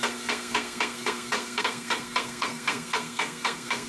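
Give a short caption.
Electric snow cone ice shaver running.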